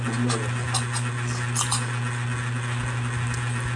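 Metal fork and spoon tapping and scraping on a plate of noodles, with a close pair of sharp clicks near the middle, over close-up eating noises and a steady low hum.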